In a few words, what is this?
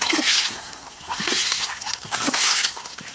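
water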